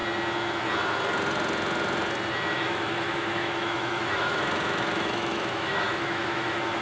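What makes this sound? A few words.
milling machine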